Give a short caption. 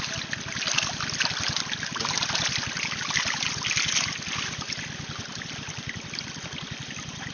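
Shallow water trickling and splashing through a narrow muddy channel, a steady run with irregular louder splashes, a cluster of them late on.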